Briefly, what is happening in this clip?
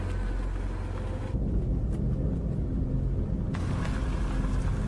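A car driving at night.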